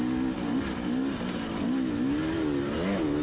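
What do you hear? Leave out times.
Husqvarna TE300i two-stroke dirt bike engine being ridden hard, its pitch rising and falling continuously as the throttle is opened and shut.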